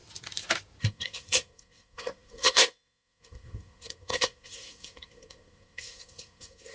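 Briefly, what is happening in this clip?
Paper rustling and crinkling as a folded colour-paper purse and a roll of clear packing tape are handled: a run of short rustles, ticks and crackles.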